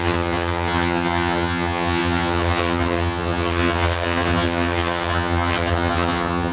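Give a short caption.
Sailboat's engine running steadily under the wash of water and wind while the boat is motoring.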